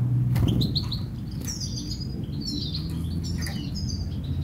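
Goldfinch calls: a run of short, high twittering chirps beginning about half a second in, just after a brief knock.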